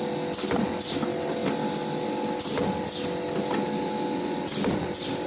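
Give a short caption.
YX400 wire-cut cookie depositing machine running as it lays out dough pieces.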